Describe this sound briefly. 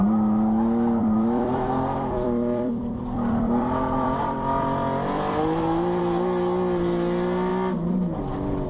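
Ford SVT Contour's cammed 2.5-litre V6, heard from inside the cabin, revving up and down again and again as it is driven hard through an autocross course, with tyres squealing at times.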